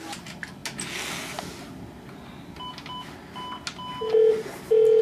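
Telephone keypad beeps as a number is dialled, a quick run of short tones, then two longer, lower, louder tones near the end.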